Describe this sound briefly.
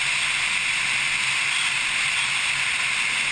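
Porsche 911 Carrera S at track speed: a steady, loud rush of wind and road noise, with the flat-six engine note faintly rising and falling underneath through the corners.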